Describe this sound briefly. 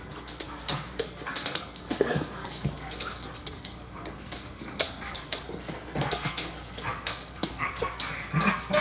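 A dog's claws and a child's bare feet clicking and patting on a hardwood floor as they move about together, with short dog whimpers now and then.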